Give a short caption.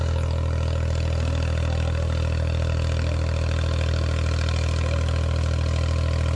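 New Holland 5620 65 hp tractor's diesel engine running steadily under load while pulling tillage implements in the field.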